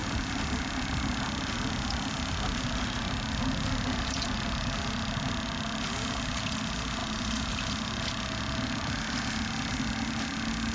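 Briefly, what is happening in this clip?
Battery aerator pump of a live-bait bucket humming steadily under a low rumble.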